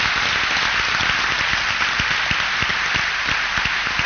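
Audience applauding: dense, steady clapping from a large crowd in approval of a remark.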